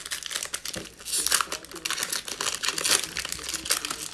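Foil wrapper of a Panini NBA Hoops basketball card pack being torn open and crinkled in the hands: a dense, continuous crackle, loudest about one and a half seconds in and again near the end.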